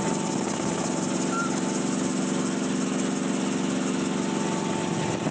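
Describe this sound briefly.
Helicopter engine and rotor noise heard from inside the cabin in flight, loud and steady.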